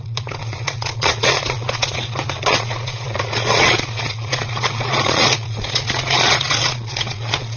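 Thin plastic packaging sleeve crinkling and being torn open by hand: a run of irregular crackles and rustles, with a steady low hum underneath.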